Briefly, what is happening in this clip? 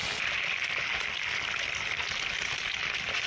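Bacon, black pudding, eggs and mushrooms sizzling and frying on a hot steel griddle over a campfire.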